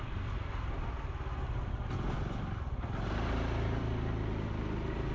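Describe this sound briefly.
Honda Super Cub C125's single-cylinder engine and exhaust running while riding, under rushing road and wind noise.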